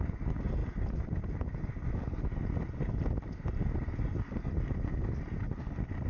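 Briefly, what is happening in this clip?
Mountain-coaster sled running fast down its steel tube rails: a continuous rumble and rattle of the wheels on the track, mixed with wind buffeting the microphone and a faint steady high whine.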